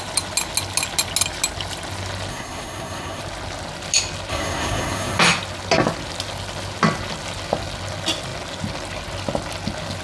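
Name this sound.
stir-frying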